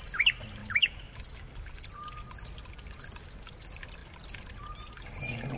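Night-time chorus of small calling animals in open countryside: a high, regular chirp repeats about twice a second, with other rising chirps and short whistles mixed in.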